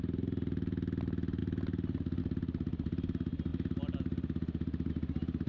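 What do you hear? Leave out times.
Crossfire CF 250 Twin motorcycle's two-cylinder engine idling steadily.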